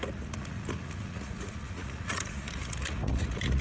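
Low, uneven rumble of wind buffeting the microphone, growing louder about three seconds in, with a few light clicks of handling.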